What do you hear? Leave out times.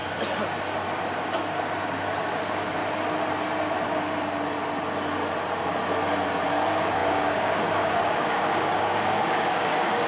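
Road traffic crawling round a hairpin bend: the engines of trucks and cars running at low speed, with a few short sharp clicks.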